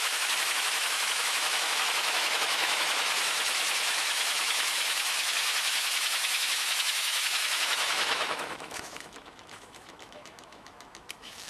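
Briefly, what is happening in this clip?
Fireworks going off.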